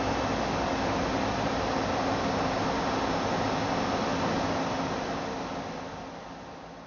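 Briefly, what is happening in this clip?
Okuma & Howa Millac 4VA CNC vertical machining center running its demonstration program.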